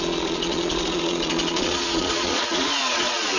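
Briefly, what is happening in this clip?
Stihl MS 260 two-stroke chainsaw engine.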